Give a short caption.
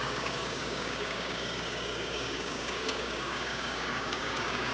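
American Flyer 1950 GM diesel #370 model locomotive running under load, pulling heavy metal searchlight cars: a steady whirr of its electric motor and gears with wheels clattering on the metal track, over a steady low hum.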